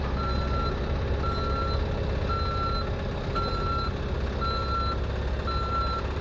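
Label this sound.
reversing alarm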